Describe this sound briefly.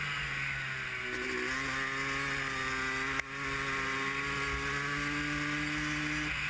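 Air-cooled racing ATV engine at high revs, lapping a dirt flat track: its pitch holds steady.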